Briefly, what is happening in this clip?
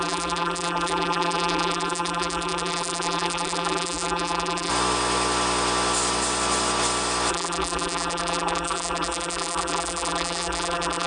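Electric paint spray gun running steadily while spraying mahogany wood finish.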